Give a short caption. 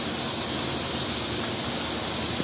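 Onion and garlic frying in hot oil in a nonstick pan, a steady sizzling hiss.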